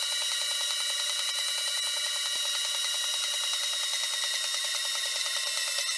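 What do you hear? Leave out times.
Portable metal-cutting bandsaw running steadily as its blade cuts through round steel bar. The sound is played back sped up, so it comes across as a steady high whine.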